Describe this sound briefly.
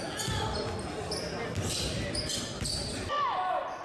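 Basketball being dribbled and bouncing on a hardwood gym floor during play, with indistinct voices of players and spectators in a large gym.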